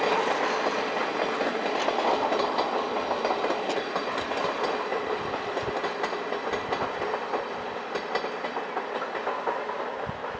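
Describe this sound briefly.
Steam train hauled by JNR Class C11 tank locomotive C11 171 passing under steam with its coaches.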